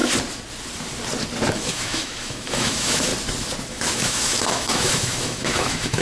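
Plastic wrapping rustling and crinkling as a projector is pulled out of it and handled, with scattered clicks and a sharp knock about four seconds in.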